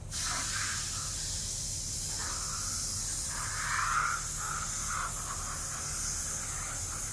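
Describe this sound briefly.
Gravity-feed compressed-air paint spray gun hissing steadily as the trigger is held.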